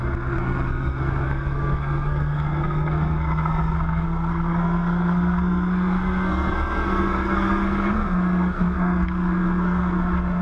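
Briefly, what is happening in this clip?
Car engine droning steadily inside the cabin over low road rumble while driving.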